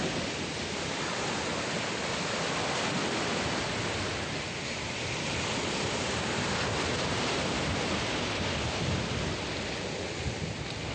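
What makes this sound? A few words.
ocean waves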